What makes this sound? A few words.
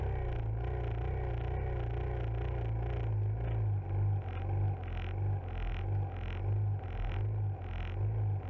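motorcycle engine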